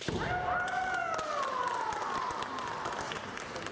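A sharp clash of shinai and a stamping foot about a quarter second in, followed by one long drawn-out kendo kiai shout that slowly falls in pitch over about three seconds. Short sharp clacks of bamboo swords knocking together come through the shout.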